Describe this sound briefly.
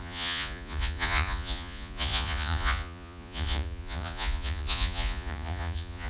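Typing on a computer keyboard: irregular runs of keystrokes with short pauses, as an address and phone number are entered into form fields.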